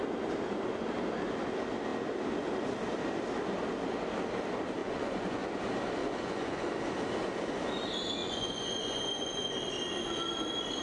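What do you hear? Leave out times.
Kawasaki R62 subway train pulling into an underground station: a loud, steady rumble of the cars running along the rails.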